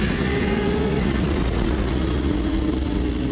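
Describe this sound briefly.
Suzuki GSX-R1000 inline-four sportbike accelerating hard, its engine note climbing through the gears.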